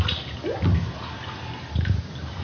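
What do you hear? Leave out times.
Bathtub water sloshing and splashing as a person turns over in the tub, in several irregular bursts with small splashes and drips between them.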